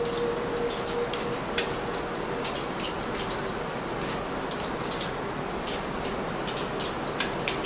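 A steady hiss that fades in from silence, dotted with many irregular, sharp high-pitched clicks and ticks, over a faint steady low tone.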